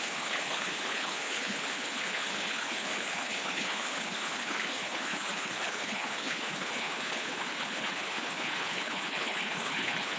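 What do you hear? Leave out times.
Small mountain creek flowing over rocks and fallen logs, splashing down little cascades in a steady rushing wash.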